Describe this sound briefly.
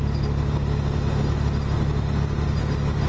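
Ride inside a Scania OmniCity articulated bus on the move: steady low engine and drivetrain drone over road noise, with a whine that rises and falls in pitch.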